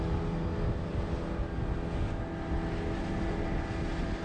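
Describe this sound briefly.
Motorboat engine running steadily.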